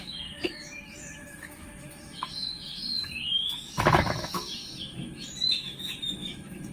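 Birds chirping in short gliding calls, over faint water sounds and small clicks as a hand picks small fish out of a basin of water into a steel bowl. There is one short, louder noise about four seconds in.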